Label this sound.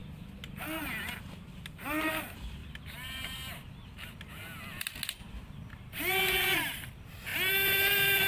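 toy excavator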